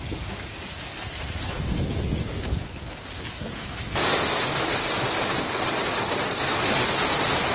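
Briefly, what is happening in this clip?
Hail and heavy rain coming down in a steady hiss.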